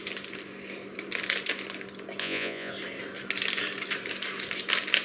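Irregular dry clicks and crunches from hard pretzel snack sticks, many small sharp sounds in quick, uneven succession.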